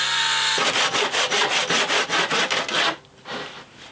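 Makita circular saw motor running steadily as it cuts through an oak beam, broken off abruptly about a second in. Rapid back-and-forth sawing strokes in the oak follow, about six a second, typical of a handsaw finishing a cut too deep for the circular saw, and they stop about three seconds in.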